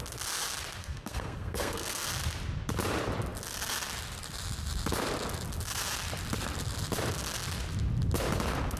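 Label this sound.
fireworks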